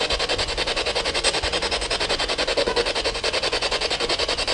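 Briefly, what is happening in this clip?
Steady, fairly faint static hiss from a ghost-hunting listening device, pulsing quickly and evenly. It is left running so that spirit voices can be heard answering.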